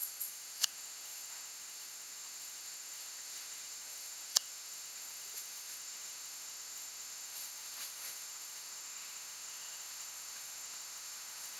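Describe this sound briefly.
Steady high-pitched insect chorus in summer woods.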